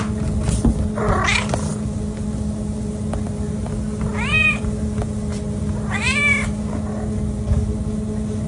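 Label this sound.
treadmill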